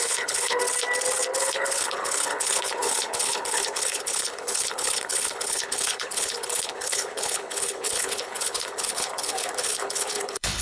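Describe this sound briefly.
A Lion Tools 6590 folding pocket knife slicing through corrugated cardboard in repeated cuts across a strip during an edge test. The scraping strokes follow one another quickly.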